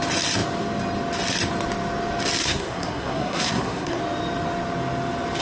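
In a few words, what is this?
hand tool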